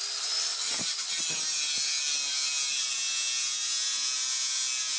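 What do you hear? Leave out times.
Angle grinder with a cut-off disc cutting through a hard drive's metal: a continuous high grinding screech, the motor's pitch wavering as the load changes.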